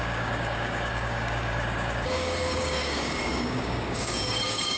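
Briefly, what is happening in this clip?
Steady low hum of an idling diesel train.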